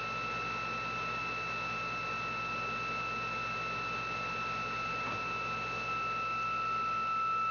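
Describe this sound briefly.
ReGenX generator prototype and its electric drive motor spinning at several thousand RPM: a steady high-pitched whine.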